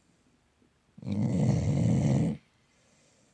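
Sleeping pit bull snoring: one loud snore about a second and a half long, starting about a second in.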